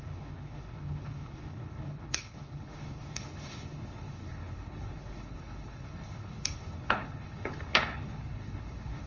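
Metal bonsai scissors snipping and clicking a few times, sharp separate clicks, then the scissors set down on a wooden tabletop near the end.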